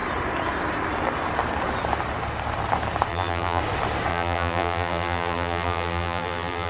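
Car engine running low and steady as a white sedan pulls up and idles, with a few light clicks about one and a half to four and a half seconds in.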